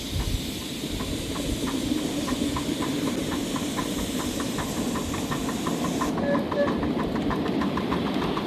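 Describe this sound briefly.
Ridable miniature live-steam locomotive pulling riders, its exhaust chuffing quickly and its wheels clicking on the track.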